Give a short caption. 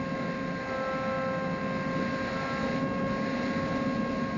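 Electric motor and propeller of an AtomRC Dolphin RC plane whining steadily in flight, recorded by the onboard camera with a rushing air noise underneath.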